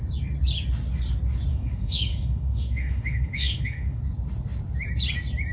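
A small bird chirping repeatedly, short high notes coming in quick little runs, over a steady low rumble.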